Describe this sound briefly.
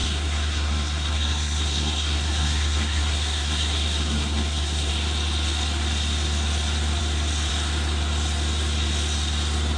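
BR Standard Class 7 steam locomotive 70000 'Britannia' hauling its train slowly: a loud, steady low rumble with a constant hiss above it, with no distinct exhaust beats.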